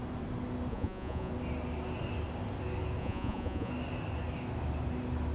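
Steady low rumble and hum of a standing passenger train's engines idling. A faint high tone comes and goes in the middle.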